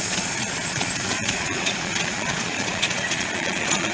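Miniature steam train rolling past: the carriages' wheels click over the rail joints, under a steady hiss of steam from the locomotive.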